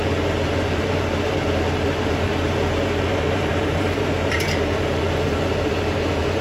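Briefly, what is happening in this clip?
Steady fan-like hum with hiss, broken by three light clicks of parts being handled on the workbench.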